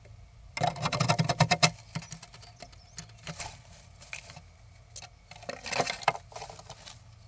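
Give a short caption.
A great tit rustling and scratching in the moss of its nest inside a wooden nestbox while nest-building. The sound comes in spells of quick scratchy clicks and rustles.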